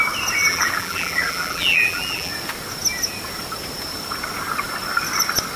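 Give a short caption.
Dawn chorus of many birds.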